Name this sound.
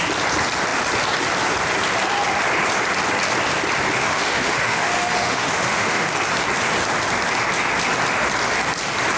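applause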